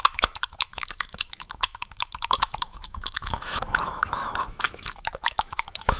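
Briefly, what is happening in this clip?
Close-miked mouth sounds of someone eating a chocolate caramel and peanut ice cream bar: continuous rapid wet clicks, smacks and chewing.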